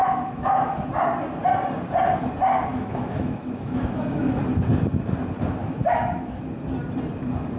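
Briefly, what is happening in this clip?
15-inch-gauge steam locomotive Whillan Beck moving slowly through the station while shunting its coaches, its wheels clicking and clattering over the pointwork.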